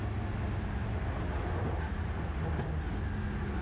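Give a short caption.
Mazda RX-7 race car's rotary engine running hard on track.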